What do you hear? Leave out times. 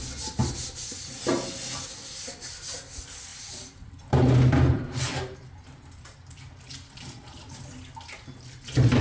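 Washing dishes by hand in a stainless steel sink: water running from a hose while a metal pot is scrubbed.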